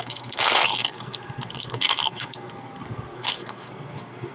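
The foil wrapper of a trading card pack being torn open and crinkled by hand. There is a loud crackling burst about half a second in, then a couple of fainter rustles.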